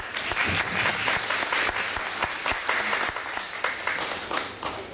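Audience applauding, dense clapping that dies down near the end.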